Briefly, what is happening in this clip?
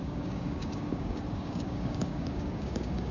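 Steady outdoor background hum, typical of distant traffic, with scattered light clicks and taps.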